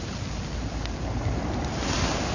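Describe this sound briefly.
Sea surf and wind rushing, with a low rumble underneath.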